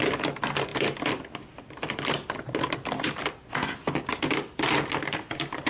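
Plastic lipstick tubes, lip gloss bottles and lip liners clacking against each other as a hand rummages through a plastic makeup bin: a rapid, irregular run of clicks.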